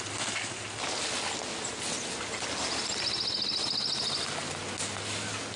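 Footsteps crunching through dry leaf litter, with a small bird's rapid high trill lasting about a second and a half near the middle, and a single sharp snap about five seconds in.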